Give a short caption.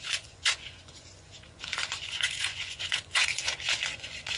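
Paper wrapping crinkling and crackling in irregular bursts as it is pulled open by hand.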